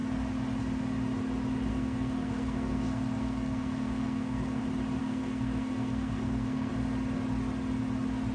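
Steady low hum of room tone: one constant tone over a faint rumble, unchanging throughout.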